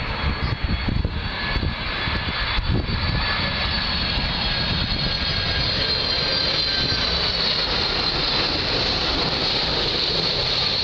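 Boeing 767-300ER's twin turbofan engines on final approach: a steady jet rumble with a high fan whine, growing gradually louder as the airliner passes low toward touchdown.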